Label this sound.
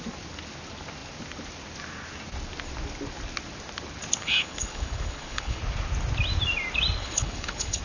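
songbird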